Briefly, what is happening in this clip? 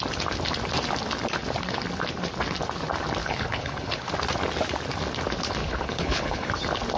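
Coconut-milk fish curry boiling in a large metal wok, a steady bubbling with many short pops.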